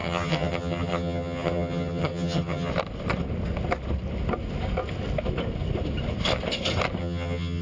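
Lifted truck driving, heard from under the chassis beside a wheel. The engine runs steadily, with frequent knocks and rattles from the undercarriage, and the engine note rises near the end.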